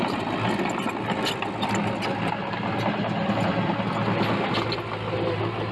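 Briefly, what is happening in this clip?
A construction machine's diesel engine running steadily.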